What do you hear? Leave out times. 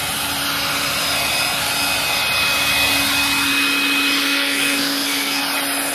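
Cordless leaf blower running.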